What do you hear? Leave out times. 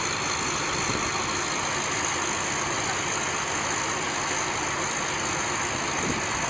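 Diesel engine of a Kirovets articulated tractor idling steadily while the tractor sits stuck in deep snow.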